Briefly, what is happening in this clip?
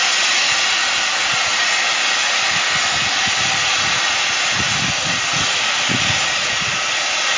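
Steady hiss of steam escaping from a stationary WD Austerity 2-10-0 steam locomotive, from low at the front of the engine, easing off slightly as it goes.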